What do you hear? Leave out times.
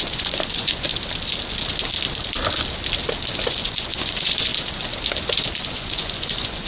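Underwater reef crackle: a faint, continuous, irregular stream of tiny sharp clicks, the snapping of shrimp on the rocky seabed, heard through an action camera's housing.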